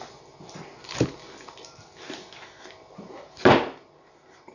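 Two people eating curry buns face-first off plates without hands: faint chewing, sniffing and breathing, broken by two sharp knocks, one about a second in and a much louder one a little past halfway.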